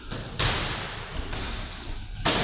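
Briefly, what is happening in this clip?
Boxing-glove punches landing on gloves and headgear in a sparring bout: a run of heavy thuds, each echoing in the hall.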